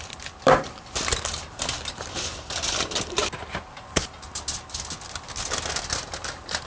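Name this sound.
aluminium foil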